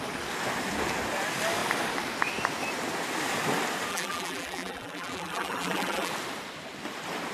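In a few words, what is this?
waves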